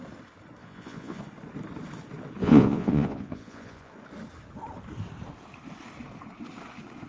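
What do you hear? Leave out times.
Duck decoys being handled and loaded into a boat, with water sloshing around a hunter's waders.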